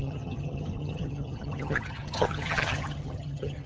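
Water splashing and trickling as a small snook is held at the surface and released, with a few louder splashes past the middle, over a steady low rumble.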